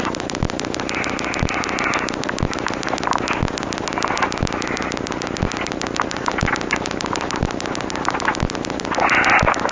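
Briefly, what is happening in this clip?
Electrical static on the race truck's helmet intercom and radio line, with the engine dead.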